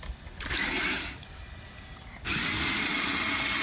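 Electric motors of a Kid Galaxy Morphibians amphibious RC car whirring as its paddle wheels churn through pool water. A brief burst about a second in, then steady running with a high whine from about halfway.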